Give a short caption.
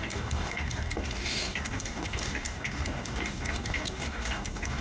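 Mechanical clocks ticking quietly, with scattered sharper clicks over a low steady hum.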